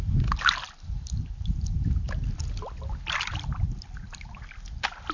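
Kayak paddle strokes on flat water: the blade splashes and drips about every two and a half seconds, over a steady low rumble.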